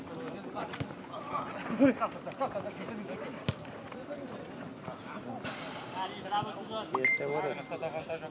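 Players shouting during a five-a-side football game on artificial turf, with a few thuds of the ball being kicked early on. A referee's whistle sounds twice: a steady blast of about a second roughly three quarters of the way in, and a short one near the end.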